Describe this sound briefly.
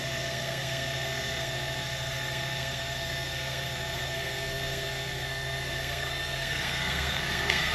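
Sherline 5410 CNC mill running, its spindle motor humming steadily as a 5/16 end mill feeds slowly, at 10 mm per minute, to plunge a countersink in an aluminium plate.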